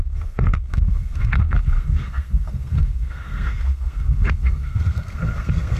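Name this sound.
kayak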